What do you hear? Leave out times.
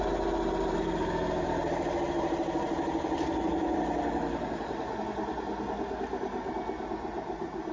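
AEG Lavamat 72850M front-loading washing machine winding down from its spin.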